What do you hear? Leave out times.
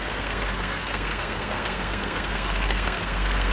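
Steady hiss of background noise.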